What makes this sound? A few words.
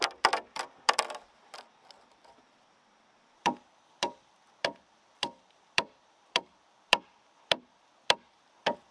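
machete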